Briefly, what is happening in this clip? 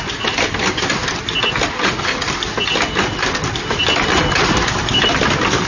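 Automatic transformer magnetic-core assembly machine running: a fast, continuous clatter of many small mechanical clicks from its moving parts.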